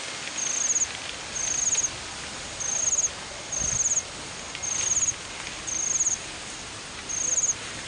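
An insect chirping steadily, a short high pulsed chirp repeating about three times every two seconds. Soft rustling of tent fabric being handled underneath, and a low rumble sets in near the end.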